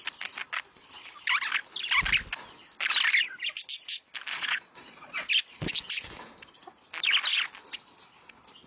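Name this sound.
budgerigar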